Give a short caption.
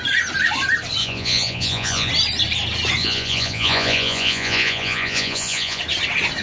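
Caged songbirds singing and chattering: quick warbling phrases that wander up and down in pitch, mixed with harsh squawks.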